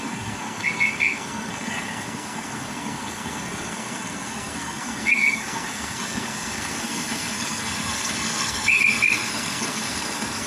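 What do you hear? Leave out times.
Steady hiss of heavy rain.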